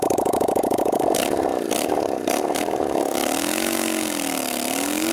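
V-twin motorcycle engine running with a fast, even beat just after starting. About three seconds in, it revs as the bike pulls away, and its pitch rises, dips and rises again.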